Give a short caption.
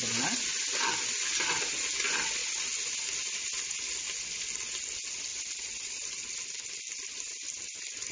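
Sliced onions and ginger frying in oil in an aluminium pressure cooker, a steady high sizzle as they brown.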